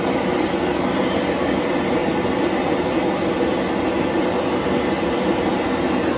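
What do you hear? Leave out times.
Handheld propane torch burning with a steady hiss, heating a nail red hot.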